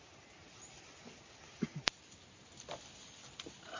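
Light creaks, knocks and rustles of a bamboo-slat floor and palm fronds as a person crawls over them, coming in as scattered small clicks after about two seconds.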